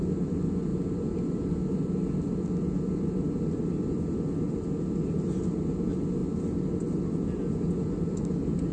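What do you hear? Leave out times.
Steady cabin noise of a jet airliner in flight: an even, low rush of engine and airflow, with a faint steady whine above it.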